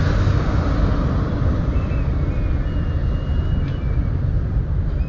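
Rumble of a distant engine fading away, over a steady low outdoor rumble, with a few brief faint high whistles about one and a half seconds in and near the end.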